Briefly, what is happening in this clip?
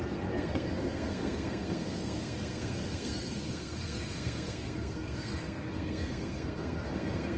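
Freight cars rolling past close by: a steady rumble of steel wheels on the rails, with a thin, steady high-pitched squeal from the wheels and occasional clacks.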